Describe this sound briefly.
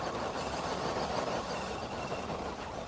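Radio-controlled scale rock crawler's electric motor and geared drivetrain running in surges as it climbs a steep granite slab, its lugged tyres scrubbing on the rock. There are two short breaks.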